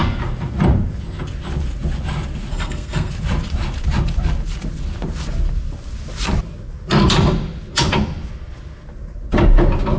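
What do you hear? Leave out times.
Work noise on a gas furnace's supply piping: metal tools and fittings clanking and knocking as they are handled.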